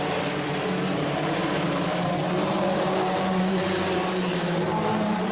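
A field of IMCA Sport Compact race cars, four-cylinder compacts, running at racing speed around a dirt oval. Several engines are heard at once as a steady, overlapping drone that rises and falls slightly as the cars circle.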